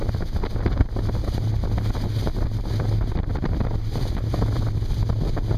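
Wind blowing hard on the microphone over the steady engine noise and rushing water of a speedboat running at speed.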